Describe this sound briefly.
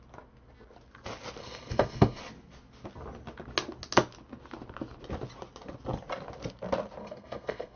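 Cardboard trading-card boxes being handled and pulled from their case: irregular scrapes, knocks and crinkling of cardboard.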